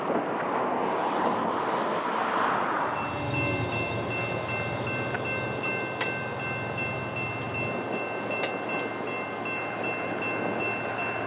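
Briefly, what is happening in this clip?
BNSF diesel-hauled double-stack freight train approaching, a steady rumble with a low engine drone and a thin high whine.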